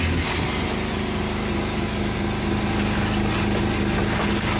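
A motor runs with a steady hum throughout. Over it come a scraping burst near the start and a few short scrapes later, as plaster is worked onto a plastic corner bead at a brick wall.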